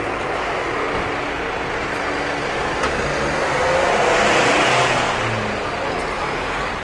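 Street traffic: a motor vehicle passes on the road alongside, its engine and tyre noise swelling to a peak about four and a half seconds in and then fading.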